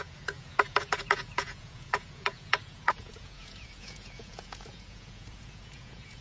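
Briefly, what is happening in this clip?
A bamboo stick scrapes and taps inside a split green bamboo tube while beaten eggs are being mixed.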